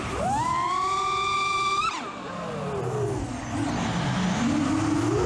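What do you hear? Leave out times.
FPV quadcopter's Xing 2306 brushless motors and props whining, the pitch gliding with throttle.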